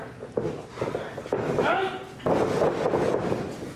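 Voices of people calling out and talking in a small hall around a wrestling ring, with a sharp knock about half a second in and a louder, denser stretch of voices and noise in the middle.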